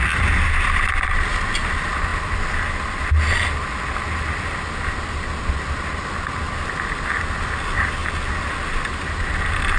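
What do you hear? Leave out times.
Muffled wind and low rumble of a chairlift ride.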